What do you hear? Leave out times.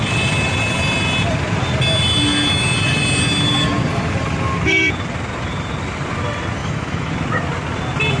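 Crowd chatter and street traffic.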